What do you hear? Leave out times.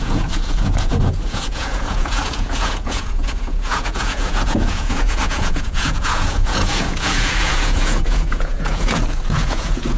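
Carpet being rubbed and pressed by hand onto a VW Beetle's sheet-metal floor pan, an irregular scraping and rustling.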